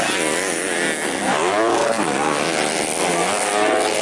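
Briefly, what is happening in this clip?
Racing motorcycle engines on a dirt track, several bikes revving hard, their pitch rising and falling again and again as the riders work the throttle through the corners.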